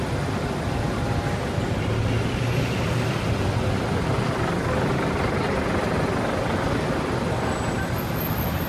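Steady low rumble of city street traffic, vehicle engines running.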